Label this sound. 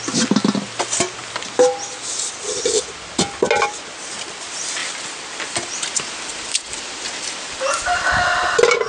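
rooster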